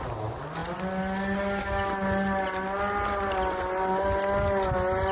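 A motor running with a steady buzzing hum. Its pitch drops briefly about half a second in, then climbs back and holds steady.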